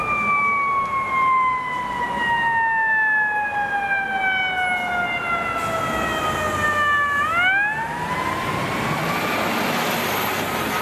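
FDNY fire truck's mechanical siren winding down, its wail falling slowly in pitch for about eight seconds. It then spins back up quickly and holds a high pitch, over the low rumble of the truck and street traffic.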